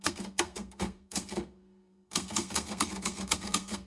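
Typewriter keys striking in quick succession: a run of keystrokes, a short pause just before halfway, then a faster, denser run of keystrokes.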